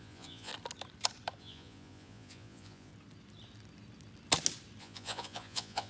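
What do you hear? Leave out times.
Bolt-action airsoft sniper rifle being fired.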